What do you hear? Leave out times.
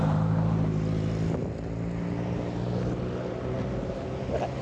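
Road traffic close by.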